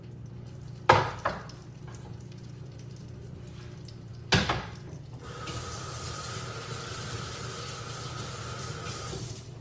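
Kitchen sink tap turned on and running for about four seconds for hand washing, starting about halfway through and cut off shortly before the end. Before it, two sharp knocks, the first a little after a second in, the second about four and a half seconds in.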